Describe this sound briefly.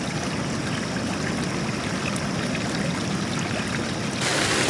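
Flooded river water rushing over rocks, a steady noise of flowing water.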